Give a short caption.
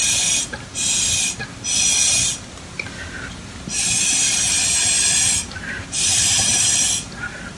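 Breath blown through a drinking straw.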